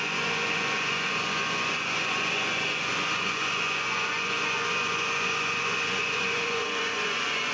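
FFC-45 disc mill running steadily while milling corn grits into flour: a loud, continuous machine noise with a steady high whine.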